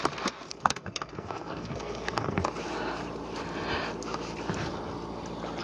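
Steady wind and water hiss with scattered sharp clicks and knocks as a large fish is worked out of a landing net on a boat deck.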